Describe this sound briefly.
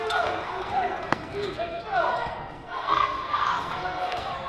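Live basketball game sound in a gym: a basketball bouncing on the hardwood court amid shouting voices from players and spectators.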